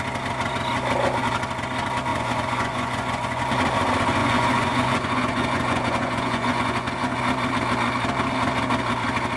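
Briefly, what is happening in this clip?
Ultralight aircraft engine running steadily close by.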